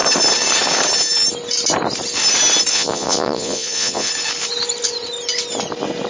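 Cordless angle grinder grinding against a galvanized steel box-section frame: a high-pitched grinding whine that is strongest from about half a second to one and a half seconds in, then lighter, intermittent grinding.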